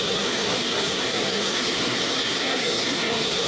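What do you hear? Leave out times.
Jet turbine noise, a loud steady whine and rush, as the F-100 Super Sabre is started from a ground air-start cart connected by hose.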